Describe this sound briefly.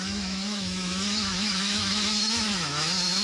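Dirt bike engine revving up and down as the rider works the throttle along the dirt track, getting louder as it approaches.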